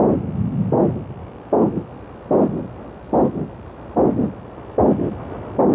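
Recorded womb sound of a pregnant mother: rhythmic whooshing pulses of blood flowing into the placenta, a choo-choo train type sound, about five pulses every four seconds like a slow heartbeat.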